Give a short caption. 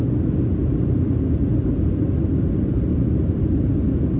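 Steady low cabin noise of a Boeing 737-700 in flight on descent: its CFM56-7B engines and the rush of air past the fuselage, heard from a seat over the wing.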